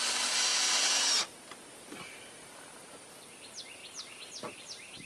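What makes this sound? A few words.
cordless drill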